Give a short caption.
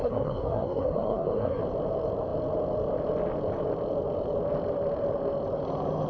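Steady rush of wind on the microphone and tyre noise from a bicycle rolling along an asphalt street.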